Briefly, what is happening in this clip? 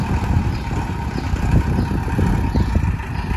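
Diesel engine of a Mercedes-Benz 608 minibus running at low speed as the bus pulls slowly forward, a steady low rumble.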